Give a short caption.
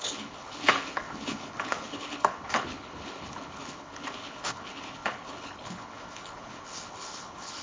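Herr's jalapeño cheese curls being bitten and chewed.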